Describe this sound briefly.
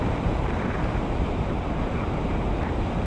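Steady rushing airflow over the onboard camera microphone of a ParkZone Radian electric RC glider in flight, with no clear motor tone standing out.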